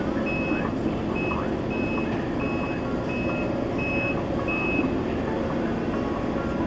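Reversing alarm on a small dump truck beeping at a steady pace, about eight beeps, stopping about four and a half seconds in. Underneath, diesel construction machinery runs steadily.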